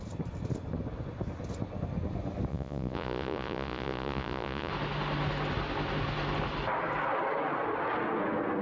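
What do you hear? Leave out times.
Bell AH-1 Super Cobra attack helicopters flying, their rotor blades beating steadily.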